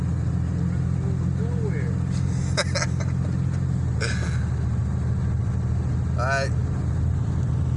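Steady low drone of a truck driving on a dirt road, heard from inside the cab: engine and tyre noise. A couple of short clicks or rattles come through about a third and halfway in.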